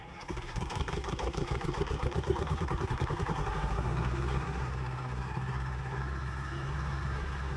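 Old excavator's Detroit Diesel engine running with an uneven pulsing beat, then speeding up about three and a half seconds in and settling into a steady, even run. A clean, steady run here is the sign that its fuel-feed problem is fixed.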